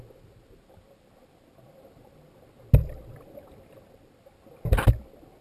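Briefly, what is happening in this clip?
Muffled underwater sloshing and rumbling of moving water heard through a submerged action camera's housing.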